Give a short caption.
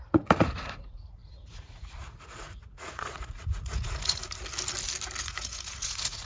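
Small plastic toy figures and crinkly wrapper paper rattling and clinking in a metal bowl: a couple of short handfuls with sharp clicks.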